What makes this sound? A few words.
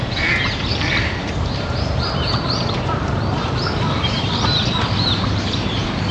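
bird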